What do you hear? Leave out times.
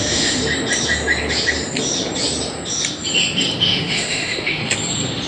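Insects and birds chirping in the background.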